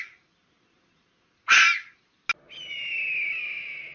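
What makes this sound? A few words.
fox, dolphin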